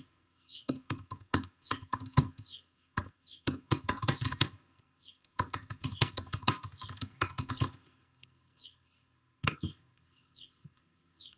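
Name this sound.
keyboard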